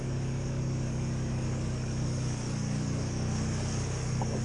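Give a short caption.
Polaris Sportsman 570 ATV's single-cylinder engine running at a steady low throttle while the ATV is ridden slowly, its pitch rising and falling slightly with small throttle changes. A few faint clicks are heard along the way.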